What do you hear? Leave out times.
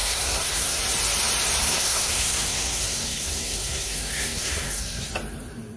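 Steady hissing sizzle as a hot metal ball sinks into a red lipstick, melting the wax so it splits apart.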